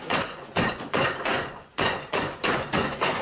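Hands and forearms striking the arms of a wooden dummy: a fast, irregular run of hard wooden knocks, about three a second.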